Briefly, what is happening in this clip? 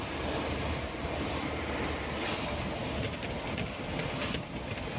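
Engine and road noise inside the cab of a moving vehicle: a steady loud rumble with a constant fine rattle.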